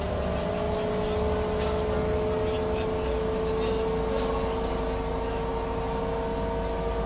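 Inside a moving bus: a steady low engine rumble with a sustained whine that slowly rises in pitch.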